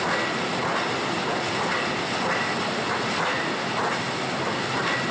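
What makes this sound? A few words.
freight train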